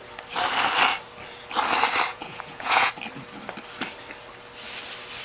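A person slurping spaghetti peperoncino off a fork. There are three noisy slurps about a second apart, the third shorter, then a fainter one near the end.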